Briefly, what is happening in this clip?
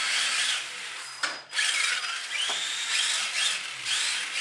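Whine of the Axial 20-turn brushed electric motors and gears of Tamiya TT-01E radio-controlled touring cars, rising and falling in pitch as the throttle is worked, over the hiss of tyres sliding on a concrete floor as they drift.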